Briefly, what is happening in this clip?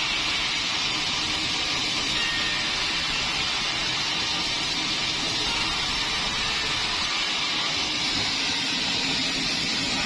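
Large sawmill band saw running steadily as it cuts through a teak log. A continuous, even hiss with no breaks.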